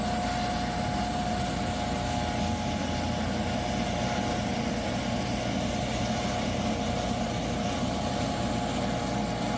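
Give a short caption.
Eurocopter EC155 B1 helicopter running on the ground with its twin turboshaft engines and rotors turning. A steady turbine whine sits over the whir of the main rotor and the Fenestron shrouded tail rotor.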